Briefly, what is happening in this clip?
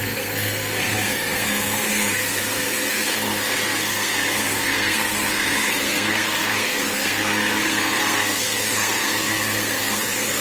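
A high-pressure washer jet blasts barnacles off a boat hull: a steady hiss of spray over the steady hum of the washer's motor.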